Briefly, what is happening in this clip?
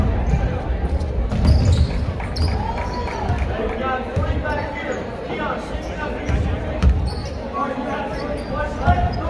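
Basketball bouncing on a hardwood gym floor during play, with short squeaks of players' shoes on the court and spectators talking, echoing in a large gym.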